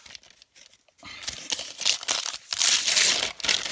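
Brown kraft paper packing crinkling and rustling in irregular bursts as it is pulled open by hand, starting about a second in.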